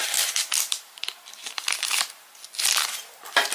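Small plastic packaging bags crinkling as they are handled, in irregular crackly bursts, the loudest about three seconds in.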